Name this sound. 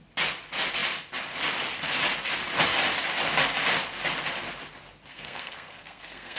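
plastic bag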